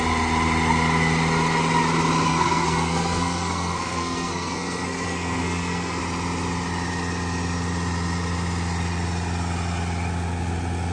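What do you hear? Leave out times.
Diesel engines of a farm tractor and a backhoe loader running under load.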